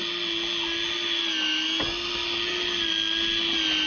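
Electric deep-drop fishing reel's motor winding in a hooked red snapper, a steady whine that wavers slightly in pitch as the load on the line changes. A single click about two seconds in.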